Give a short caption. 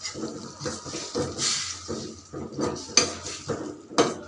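Steel spoon stirring Maggi noodles in a steel kadhai, scraping and clinking irregularly against the pan's sides and bottom.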